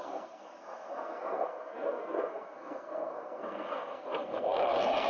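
Fighter jet's engine noise building as it approaches overhead, turning much louder and crackling about four seconds in. A short break in the sound just after the start.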